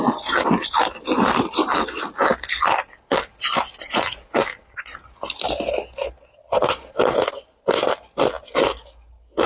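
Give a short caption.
Crushed ice being bitten and chewed in the mouth, a fast, irregular run of sharp crunches, with a metal spoon scooping through the ice in a plastic bowl.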